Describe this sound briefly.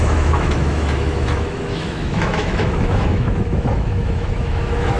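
Diesel engine of a John Deere tractor running steadily as it pulls a trailer along a dirt site track, with a deep constant drone.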